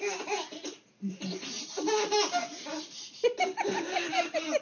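Baby laughing hard in repeated bursts, with a short pause about a second in, tickled by a cat licking its toes.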